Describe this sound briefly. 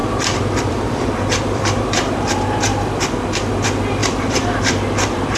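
Chef's knife chopping garlic on a plastic cutting board.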